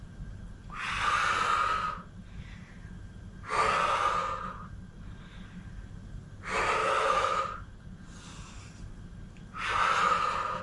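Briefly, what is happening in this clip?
A woman breathing hard through a kneeling leg-extension Pilates exercise.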